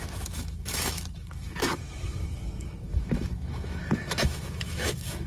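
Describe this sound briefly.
Foot-operated parking brake pedal of a Mercedes C230 (W203) being pressed down, its ratchet giving a quick run of about five clicks as the brake is set on newly fitted rear parking brake shoes. A few scattered knocks and scrapes follow.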